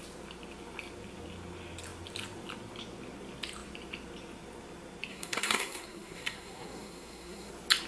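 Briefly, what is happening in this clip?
Close-up chewing of a mouthful of poutine, gravy-soaked crispy fries: scattered soft wet mouth clicks and smacks.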